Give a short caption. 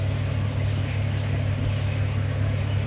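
A steady low hum with a few faint ticks.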